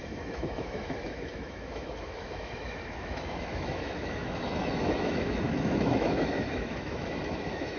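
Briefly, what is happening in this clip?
VIA Rail passenger train's cars rolling past over a level crossing: a rumble and clatter of wheels on the rails, with a thin steady high wheel squeal.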